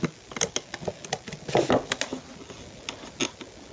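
Small plastic clicks and taps of fingers handling a rubber-band loom's pegs and bands while a clip is fitted. The clicks come irregularly, and the loudest cluster comes about two seconds in.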